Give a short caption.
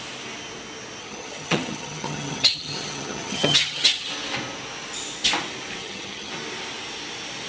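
Two-station extrusion blow molding machine running its cycle.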